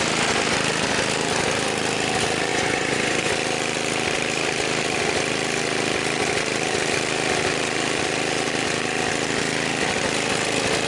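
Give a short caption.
MTD two-stage snowblower's small engine catching and settling into a steady run.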